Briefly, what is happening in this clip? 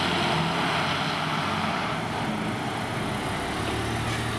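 Diesel engine of a fire brigade aerial platform truck driving past and moving off down the street.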